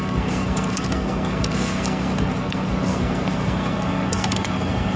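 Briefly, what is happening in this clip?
A steady low hum from a running engine or machine.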